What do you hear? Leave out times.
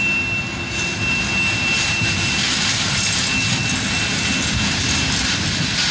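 IC Barbakan intercity passenger train pulling away from the platform, its coaches rolling off with a steady rumble and a dense clatter of wheels over the rails, slowly fading as it leaves.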